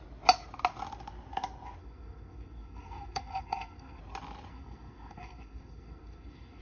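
Silicone spatula scraping the inside of an open metal can of sweetened condensed milk to empty it, with light scrapes and scattered clicks of spatula against can. A sharp click about half a second in is the loudest.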